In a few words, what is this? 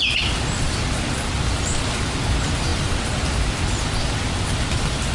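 bird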